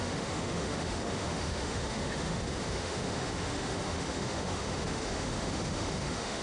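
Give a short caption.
Stream water rushing over rocks and down a small cascade.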